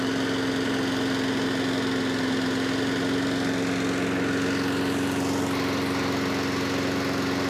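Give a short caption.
Honda overhead-cam 160cc single-cylinder engine on a walk-behind lawn mower, running steadily at a constant governed speed, evenly and without misfire after a thorough carburettor clean.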